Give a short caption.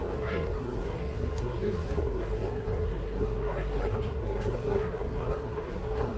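Singapore MRT train running at speed, heard from inside the car: a steady low rumble from the wheels and track, with a sustained motor whine.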